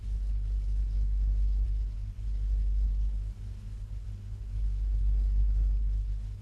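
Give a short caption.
Steady low rumble with a hum in it, slowly swelling and easing in loudness.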